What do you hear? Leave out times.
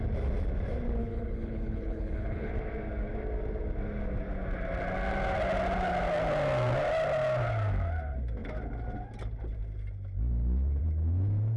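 Lotus race car engine heard from inside the cockpit, running at full throttle and climbing in pitch through the gears with drops at the shifts.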